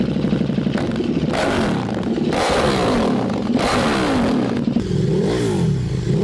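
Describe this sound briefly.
KTM 1290 Super Duke's 75-degree V-twin, with a deep sound. It first pulls hard through the gears, pitch rising between quick shifts.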